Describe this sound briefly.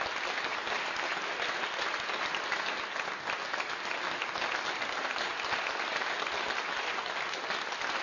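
Audience applauding steadily in a church, a dense wash of many hands clapping with no let-up.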